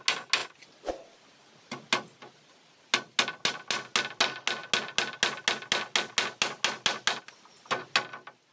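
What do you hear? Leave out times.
Claw hammer driving nails through slats into a wooden roof frame.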